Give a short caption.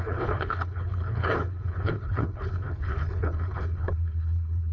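A boat motor running steadily with a low hum, with stretches of louder rushing noise.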